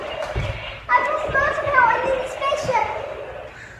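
A child's high-pitched, wordless vocalising with sliding pitch, with a thump about half a second in.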